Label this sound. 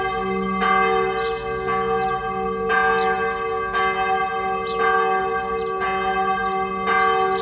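church bell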